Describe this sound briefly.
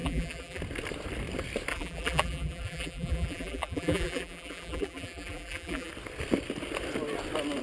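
A mountain bike rattling down a dirt trail, with wind rumbling on the bike-mounted camera's microphone and sharp knocks as the bike hits roots and bumps.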